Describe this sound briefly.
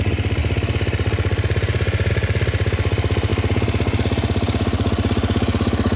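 GasGas EC 250F's single-cylinder four-stroke engine idling steadily, swelling slightly in level now and then.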